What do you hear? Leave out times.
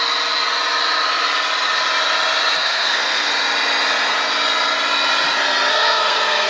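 Remote-controlled Claas Xerion model tractor driving, its electric drive motor and gearbox giving a steady whine over a constant hiss.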